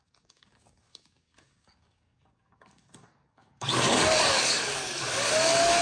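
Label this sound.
balloon pump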